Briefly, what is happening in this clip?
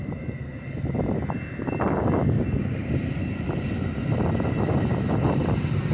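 Metra bilevel commuter train cars rolling past as the train pulls out, their wheels rumbling and clattering over the rails.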